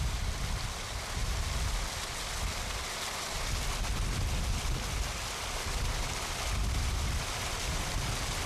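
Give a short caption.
Water pumped out of the culvert rushing and splashing steadily, with uneven low rumbling buffets underneath.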